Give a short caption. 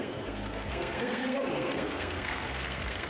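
Stadium crowd ambience with long, drawn-out voiced calls that rise and fall, several in a row, carrying through the stands.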